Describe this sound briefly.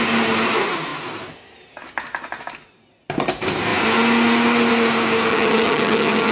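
Swan personal blender blitzing gherkins, ketchup, mayonnaise and mustard into burger sauce in two pulses.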